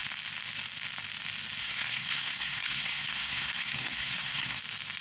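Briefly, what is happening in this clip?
Bacon-wrapped chicken and potatoes sizzling in a cast-iron skillet over a wood campfire, with the fire crackling: a steady hiss dotted with many small pops.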